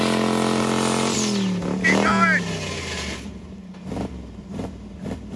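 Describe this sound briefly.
Chevrolet squarebody pickup's engine running and revving: the revs rise and fall several times, with abrupt cuts between takes.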